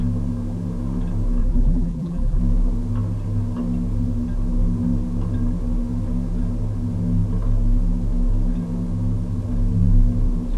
Lunenburg County, NS, Canada - Wind and waves resonating inside the metal jetty support 2
This jetty is built with large hollow metal pipes providing the main supports. Usually they are made from solid wood. The gentle wind and waves resonate inside the pipe taking on the frequencies and harmonics given by its dimensions, which are slightly different from the other pipe supports.
10 October 2015, ~17:00